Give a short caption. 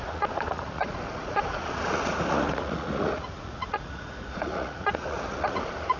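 Quest Q40 metal detector giving short, irregular chirps as its coil sweeps over beach sand.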